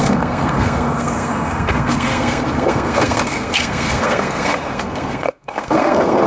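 A few clicks and knocks as a car's trunk is opened and a skateboard is lifted out. After a short break near the end, skateboard wheels roll on asphalt with a steady rumble.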